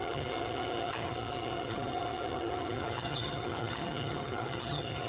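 Power hammer striking a red-hot steel axe head held in tongs. A handful of single blows land at uneven gaps over the steady hum of the running machine.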